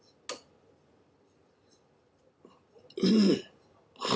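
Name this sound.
throat clearing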